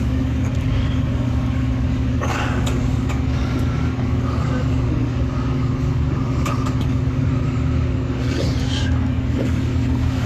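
Steady low machine hum, with a few brief clicks and rustles, the loudest about two seconds in.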